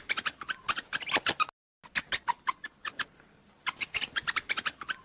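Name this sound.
raccoon chewing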